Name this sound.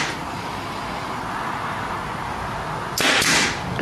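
stapler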